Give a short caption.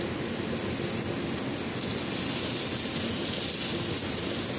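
Butter sizzling in hot oil in a nonstick frying pan.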